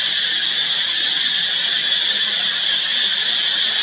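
Steady, unbroken high-pitched drone of an insect chorus, such as cicadas.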